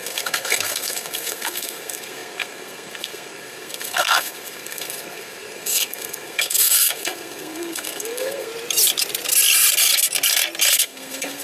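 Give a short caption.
Irregular rubs, scrapes and knocks of softwood battens being glued and pressed together into a frame on a metal saw table, with louder bursts of scraping now and then.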